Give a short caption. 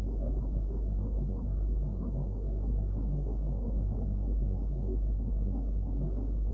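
Steady low hum with several held tones, unchanging throughout; no clicks or other distinct sounds stand out over it.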